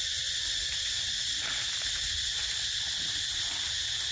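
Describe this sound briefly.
Steady insect chorus drone in tropical woodland, with a few faint short calls now and then.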